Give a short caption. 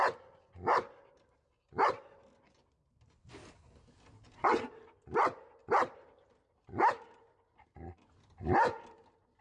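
Young long-coated German Shepherd barking repeatedly at close range, in short barks that come singly or in quick runs of two to four.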